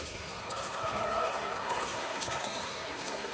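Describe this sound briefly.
Fencers' shoes squeaking and stamping on the piste in a large echoing hall.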